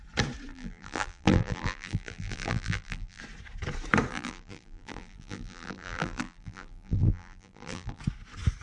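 Cardboard mailer being opened and handled by hand: irregular rustling and scraping of cardboard, with sharp knocks and taps against the desk.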